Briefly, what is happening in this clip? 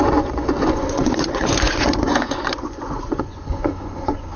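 Handling noise on a GoPro camera as it is jostled among tree branches.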